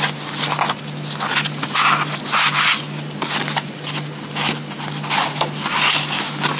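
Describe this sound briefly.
Heavy kraft-paper and patterned-paper pages of a handmade journal being turned by hand, rustling and flapping in short bursts, several page turns with pauses between.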